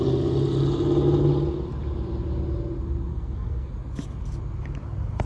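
A motor vehicle driving past on a nearby road: a steady engine hum that is loudest about one and a half seconds in, then fades away over the next second or so. A few light clicks follow near the end.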